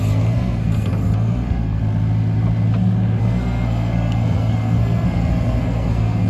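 Cat 302 mini excavator's diesel engine running steadily with a constant low drone while the hydraulics move the arm and tiltrotator bucket.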